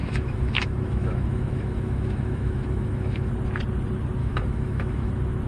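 Steady, choppy low rumble of wind buffeting an action camera's microphone, with a few faint clicks scattered through it.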